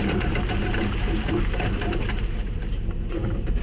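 Tyres and small caster wheels of a homemade snowmobile dolly rolling over gravel while it is towed, a steady crackling, crunching rattle over a low rumble.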